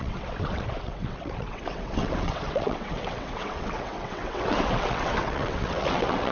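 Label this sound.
wind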